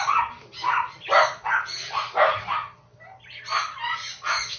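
A man coughing and hacking in quick bursts, about two or three a second, with a short lull about three seconds in. He is choking on a spoonful of dry ground cinnamon.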